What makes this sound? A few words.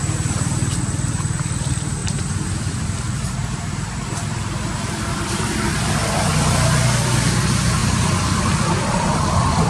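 vehicle engine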